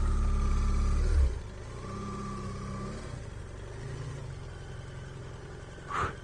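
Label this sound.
motorcycle engine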